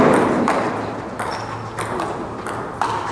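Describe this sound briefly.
Table tennis rally.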